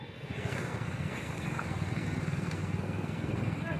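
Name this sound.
motorcycle horn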